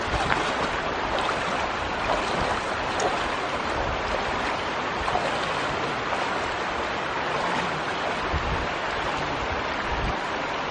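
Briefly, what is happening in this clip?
Steady rush of flowing river water.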